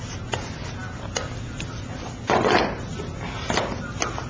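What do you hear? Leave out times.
Cardboard jigsaw puzzle pieces being handled and pressed into place: scattered light taps and clicks.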